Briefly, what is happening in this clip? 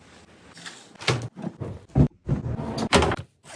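Household cleaning sounds in quick succession: laundry rustling as it is handled and loaded, with many short knocks, clicks and clatter of things being picked up and put down, and a few longer rustling stretches.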